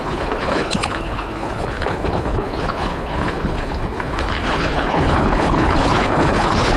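Wind rushing over the microphone and fat-bike tyres rolling over a dirt singletrack, with two sharp clicks about a second in. The noise grows louder toward the end.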